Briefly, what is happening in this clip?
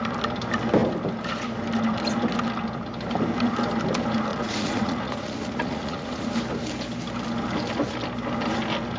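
An engine running steadily.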